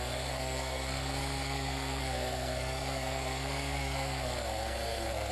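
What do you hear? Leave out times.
Two-stroke chainsaw running at high revs in a felling cut, its pitch sagging and recovering as it bogs under load.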